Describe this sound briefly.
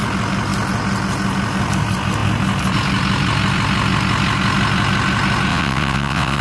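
Ford 6.0 Powerstroke V8 turbodiesel running at idle.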